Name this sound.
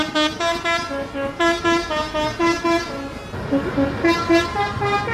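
bus horn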